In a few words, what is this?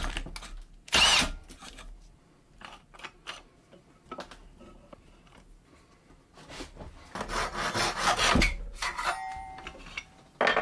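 cordless drill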